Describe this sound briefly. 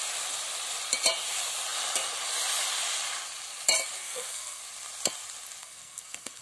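Greens, potato and fish curry sizzling in a metal kadai just after mustard paste is added.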